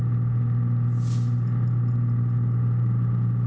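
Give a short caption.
Cessna 182's six-cylinder piston engine and propeller at takeoff and climb power, heard from inside the cockpit as a loud, steady drone.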